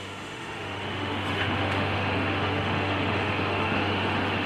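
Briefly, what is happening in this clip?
Molten iron being poured from a foundry ladle into sand moulds.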